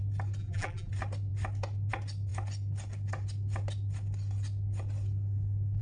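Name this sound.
knife chopping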